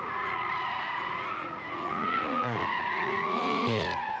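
Car tyres squealing in a long, wavering screech, as a car spins its wheels on the pavement, with an engine running hard beneath.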